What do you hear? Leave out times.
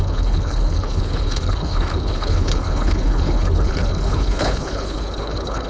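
Moving car heard from inside the cabin.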